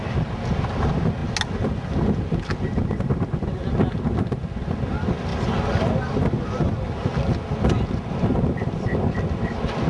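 Wind buffeting the camera microphone outdoors, a steady low rumble with a few faint clicks.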